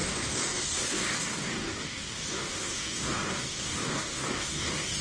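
Oxy-acetylene torch flame hissing steadily while heating a copper refrigerant line joint for brazing, with some uneven fluttering in the middle.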